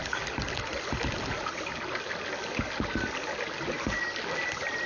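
Shallow stream trickling and gurgling, with a scattering of short, low plops.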